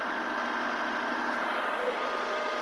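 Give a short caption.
Kubota compact tractor's diesel engine running steadily with a constant whining tone while the front loader hydraulics lift and tilt a steel tote cage.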